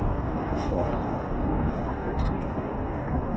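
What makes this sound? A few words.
traffic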